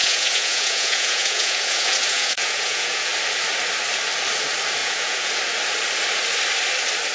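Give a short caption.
Heavy rain falling steadily, an even hiss with a few sharper drop ticks.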